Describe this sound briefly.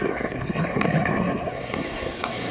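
Scuba diver's regulator breathing heard underwater through the camera housing.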